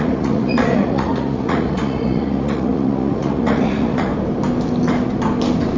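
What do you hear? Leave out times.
Table tennis rally.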